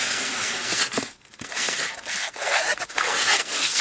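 Polystyrene foam packing blocks scraping and rubbing against each other as they are worked apart. A steady scraping noise runs for about a second, there is a brief pause, then more uneven scrapes follow.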